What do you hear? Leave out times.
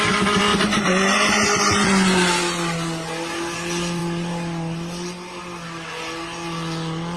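Pickup truck engine held at steady high revs while the tyres slide on wet asphalt as it drifts.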